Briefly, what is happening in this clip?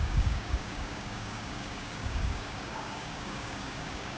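Steady hiss of an open recording line with nobody talking. It is broken by a handful of short, irregular low thumps, like bumps on the microphone.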